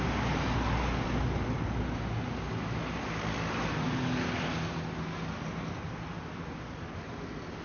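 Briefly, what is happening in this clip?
Road traffic with heavy diesel trucks and other vehicles passing one after another, each pass swelling and fading over a steady low engine drone.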